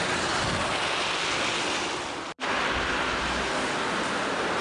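Steady rushing noise of wind buffeting the microphone and tyres hissing on the wet road from passing traffic. It swells about a second in and breaks off for an instant just past the halfway mark.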